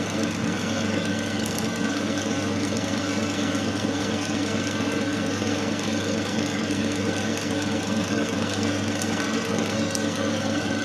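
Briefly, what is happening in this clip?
Single-phase capacitor-run induction motor driving a coupled load machine under load at about 1444 rpm: a steady hum with a mechanical whir from the turning shaft set.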